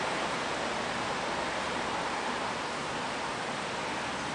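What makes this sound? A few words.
rain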